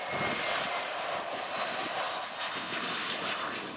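Boeing 737-300 freighter's CFM56 turbofan engines on low final approach: a loud, steady jet rush, with a high whine that fades out near the start.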